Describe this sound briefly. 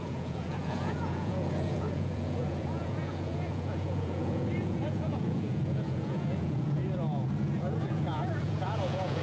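A big truck engine running at low revs, its pitch shifting now and then.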